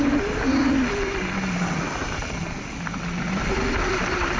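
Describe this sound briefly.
Mountain bike riding down a dirt trail.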